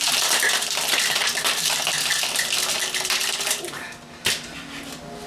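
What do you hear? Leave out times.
Ice dropped into a metal cocktail shaker tin, a run of sharp clinks.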